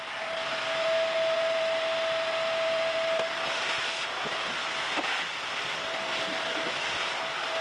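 Vacuum cleaner running, its nozzle sucking drill shavings off an acrylic shower pan: a steady rush of air with a thin whine that drops out about halfway through and returns near the end, and a few small ticks.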